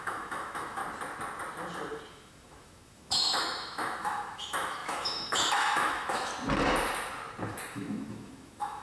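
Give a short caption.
Table tennis ball being hit back and forth with paddles and bouncing on the table: rapid runs of sharp clicks in several rallies, broken by short pauses between points.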